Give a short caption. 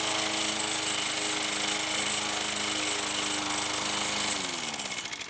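Lawn mower engine running steadily on gasoline vapor from a bubbler vaporizer.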